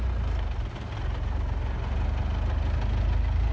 Foley, Village, A Car, Passed By
Car, Public, Motor, Pass, Road, Countryside, Passing, Drive, Ride, Transport